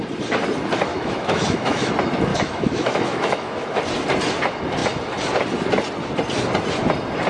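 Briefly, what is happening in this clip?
Freight train of tank wagons and boxcars rolling past, its wheels clattering over the rail joints in a dense, irregular run of clicks.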